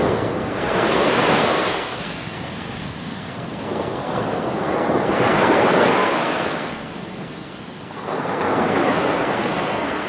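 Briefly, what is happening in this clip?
Ocean surf breaking on a beach, waves surging in and washing back several times.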